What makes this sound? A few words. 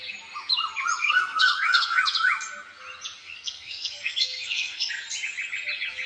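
birds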